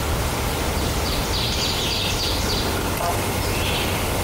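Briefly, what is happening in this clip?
Songbirds chirping and calling in short, repeated notes in spring woods, faint over a low steady rumble.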